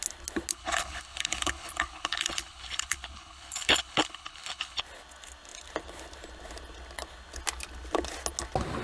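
Light plastic clicks and knocks of AA batteries being pressed into a multimeter's battery holder and the plastic case being handled, then a few clicks from the rotary selector dial being turned. Near the end a short high beep as the multimeter switches on.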